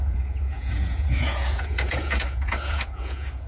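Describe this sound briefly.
Fresh engine oil pouring from a plastic jug into the engine's filler neck.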